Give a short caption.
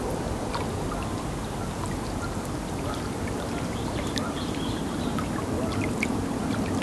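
Small waves lapping against shoreline rocks and reeds at the edge of a loch: a steady watery wash with many small scattered splashes and trickles.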